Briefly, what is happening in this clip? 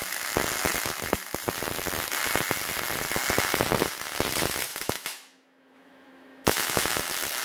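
Electric arc welding on steel: a steady crackling sizzle, the fast-frying-bacon sound of a well-set arc.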